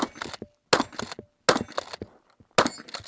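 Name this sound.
shotgun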